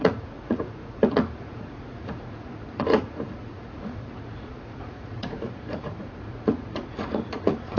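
Steel pliers clicking and scraping on a thin sheet-metal mounting tab of a window air conditioner's case as the tab is twisted upright; scattered sharp clicks, with a quicker run of them towards the end.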